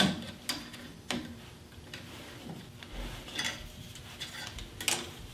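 Small wooden trapezoid blocks clicking and clacking lightly against each other as they are handled and fitted together by hand. The taps are irregular, a handful of them, with the sharpest about one and a half seconds in and near the end.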